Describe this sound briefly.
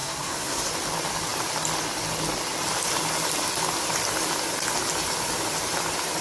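Vadai patties deep-frying in hot oil in a kadai.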